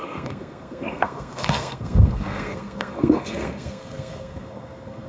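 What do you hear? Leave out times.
Scattered clicks, knocks and dull thumps of a rotary carpet-cleaning machine and its pad being handled and readied, its motor not yet running.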